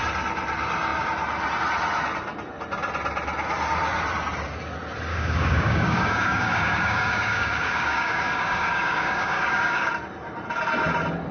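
CNC pot spinning machine running, its forming roller working a spinning metal pot blank: a loud, steady machine whine that dips briefly a few times.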